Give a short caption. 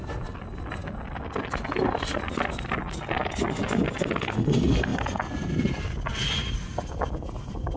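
Wind rushing over the microphone of a camera on a moving motorcycle, with engine and road noise beneath it.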